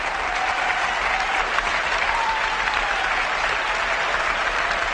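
Large auditorium audience applauding steadily, with some cheering mixed in.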